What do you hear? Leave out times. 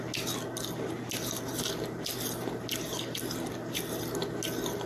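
A person biting and chewing crunchy food close to the microphone: irregular sharp crunches, several of them louder bites, between quieter chewing.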